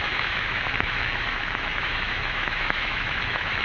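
Steady hiss and static of the Friendship 7 capsule's voice recording, with a few faint clicks and no one speaking.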